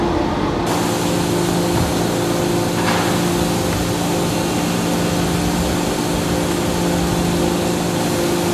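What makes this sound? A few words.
hydraulic press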